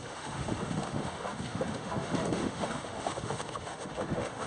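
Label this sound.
water splashing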